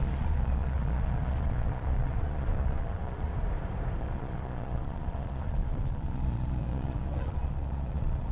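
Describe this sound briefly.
Steady road-vehicle traffic noise with a continuous deep rumble.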